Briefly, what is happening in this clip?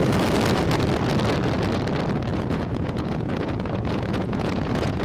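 Loud wind rush and buffeting on the microphone of a phone riding on an RC airplane in flight.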